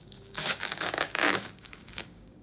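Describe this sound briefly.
Bubble wrap being torn and crumpled off a cardboard box, in irregular bursts of crinkling and ripping with quieter rustling between.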